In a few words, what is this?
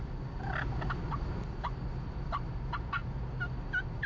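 turkey call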